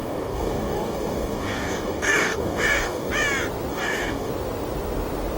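A crow cawing five times in a row, the calls a little over half a second apart, the first and last fainter. A steady low hiss runs underneath.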